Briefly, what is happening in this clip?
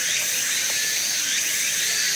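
Woodland insect chorus: a steady high-pitched drone.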